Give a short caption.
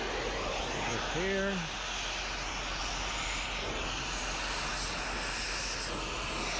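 Oxy-fuel cutting torch burning with a steady hiss as it cuts through scrap metal.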